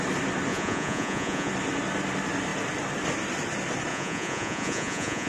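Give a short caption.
Commercial spice-grinding mill running steadily, grinding dried red chillies and roasted spices into chilli powder.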